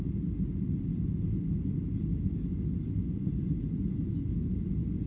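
Steady low rumble of a Boeing 737 airliner's jet engines and rushing air, heard from inside the passenger cabin in flight.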